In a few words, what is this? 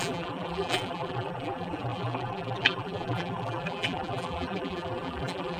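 chewing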